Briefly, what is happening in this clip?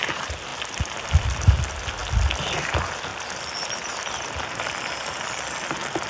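Tomato sauce simmering in a clay pot of cauliflower, a steady fine crackle and bubbling.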